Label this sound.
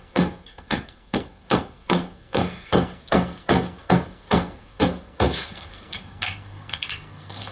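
mallet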